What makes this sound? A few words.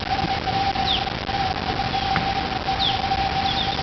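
tingsha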